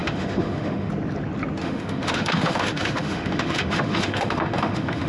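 Small boat's engine idling steadily, with a few sharp knocks and clatters on board, the loudest about two and a half seconds in.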